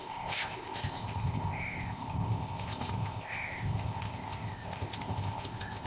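Birds calling a few times, short arched calls, over a steady low hum, with a sharp click about half a second in and some lighter clicks after it.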